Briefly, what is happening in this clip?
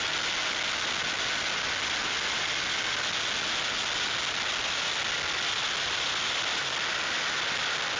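Formula 2000 race car's engine running hard at speed, heard through heavy wind rush on the onboard camera microphone. The engine note climbs slowly as the car accelerates, holds.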